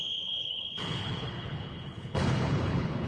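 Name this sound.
whistle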